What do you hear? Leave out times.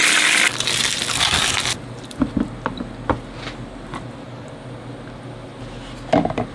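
Starch-coated flounder fillets sizzling in hot oil in a frying pan as they shallow-fry.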